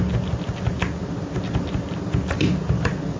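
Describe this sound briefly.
Typing on a computer keyboard: fast runs of keystrokes alternate with slower stretches of scattered single keypresses and short pauses.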